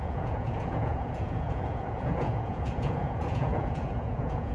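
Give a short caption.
Sotetsu commuter electric train running along the Izumino Line, heard from the front car: a steady rumble of wheels on rail with scattered clicks. It grows slightly louder.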